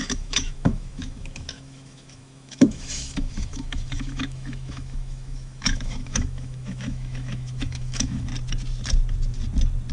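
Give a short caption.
Small metal clicks, clinks and taps of a piston, piston ring compressor and connecting rod being handled while pistons are fitted into the cylinders of a two-stroke outboard powerhead, over a steady low hum.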